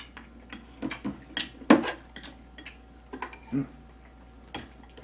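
Spoon and chopsticks clinking and scraping against a ceramic rice bowl and a pan during a meal: a run of short, irregular clinks and taps, the loudest about one and a half seconds in.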